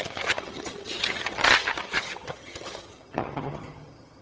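Sheets of paper rustling and crackling as they are handled, in a run of short irregular bursts. The loudest comes a little before the middle and another near the end, fading out about four seconds in.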